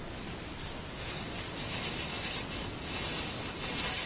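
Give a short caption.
Soldering iron drawing a bead of molten solder along a stained-glass seam, the flux sizzling and crackling.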